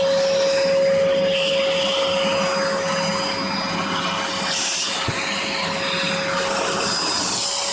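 Vacuum cleaner running steadily with a constant hum, sucking dust out of an old CRT television's chassis; the rush of air through the nozzle rises and falls as it moves over the circuit board.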